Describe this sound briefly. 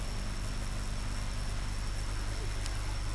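Steady electrical hum with hiss from the microphone and sound system, left open between speakers.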